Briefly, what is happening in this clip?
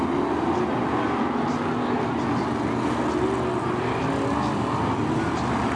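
Several BriSCA F1 stock cars' V8 engines running together, their pitch rising and falling unevenly as the cars circulate the oval.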